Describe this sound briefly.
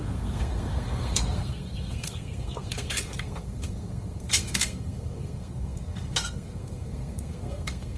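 Scattered light clicks and taps of metal parts and an Allen key being handled at the bicycle's handlebar stem as the riser's bolts are put in, over a steady low background noise.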